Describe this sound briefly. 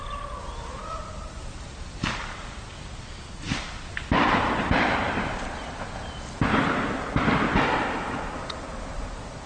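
Shotgun shots echoing across a valley: about seven reports, two faint ones first.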